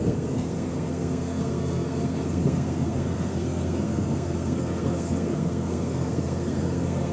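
Pickup truck engine running steadily while driving, heard from the open cargo bed as a constant low drone mixed with road noise.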